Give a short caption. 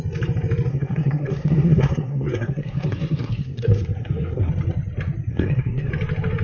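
Motorcycle engine running while riding a rough dirt trail.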